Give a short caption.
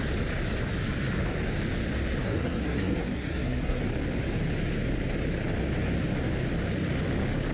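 DJI Agras T40 agricultural drone hovering low overhead, its multirotor propellers making a loud, steady whirring noise that holds unchanged throughout.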